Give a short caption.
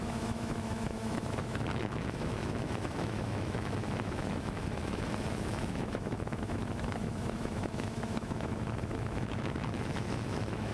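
Motors and propellers of the camera-carrying aircraft running steadily, with wind rushing over the microphone.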